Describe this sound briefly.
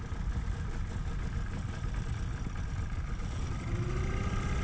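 Tohatsu outboard motor driving an inflatable boat under way.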